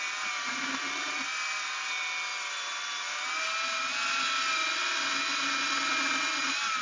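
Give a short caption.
Oregon CS1500 electric chainsaw with a 15-amp motor running steadily as it cuts through a seasoned 24-inch log, its whine wavering slightly in pitch as the chain bites.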